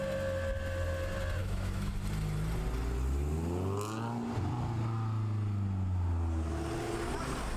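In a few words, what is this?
car engine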